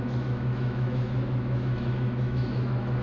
Ostviertel, Essen, Deutschland - essen, old synagogue, beverage dispenser resonance
Im seitlichen Vorraum zur Haupthalle der Synagoge. Eine Ansammlung von Getränkeautomaten. Der Klang der Kühlaggregate und der Lüftung der Automaten.
Projekt - Stadtklang//: Hörorte - topographic field recordings and social ambiences